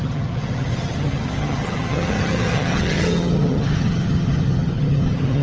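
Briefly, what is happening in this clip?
Steady hiss of light rain and water on a wet street.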